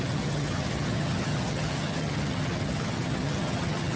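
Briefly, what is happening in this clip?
Loud, steady rushing of water: an even hiss with no breaks.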